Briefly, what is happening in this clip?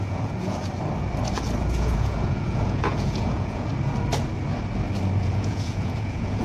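Steady low hum and background noise, with a few short sharp knocks from a long knife striking the cutting board as a tuna loin is sliced.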